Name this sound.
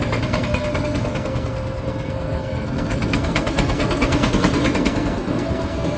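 traction engine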